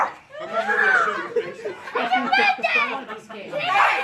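Several people talking over one another, exclaiming and laughing, with no clear words; about a second in, one voice gives a high call that rises and falls.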